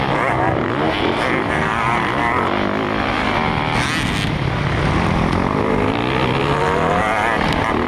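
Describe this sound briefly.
Motocross dirt bike engine heard close up from the bike it is mounted on, revving up and falling back over and over as the rider works the throttle and gears around the track.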